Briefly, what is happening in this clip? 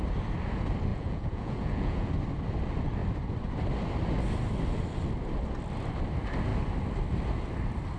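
Wind buffeting a helmet-mounted camera's microphone on a road bike ridden in a group race: a loud, steady, low rumble.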